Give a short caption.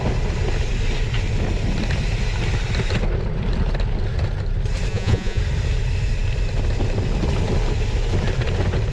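Steady wind noise buffeting the microphone over the rolling noise of a gravel bike's 40 mm Maxxis tyres on a dirt trail, descending at speed, with small irregular knocks from the bumpy ground.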